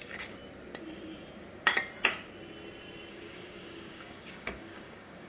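Utensils clinking and knocking against a metal pressure cooker pot as raw chicken pieces are put in on top of soaked chana dal. There are a handful of short, sharp clinks, the loudest pair about two seconds in.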